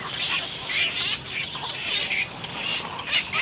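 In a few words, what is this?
heron chick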